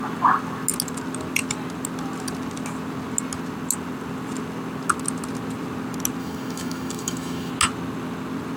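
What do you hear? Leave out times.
Typing on a computer keyboard: irregular, scattered key clicks.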